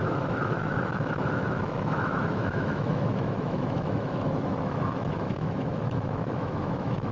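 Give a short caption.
Steady road and engine noise of a car driving along an expressway, heard from inside the cabin.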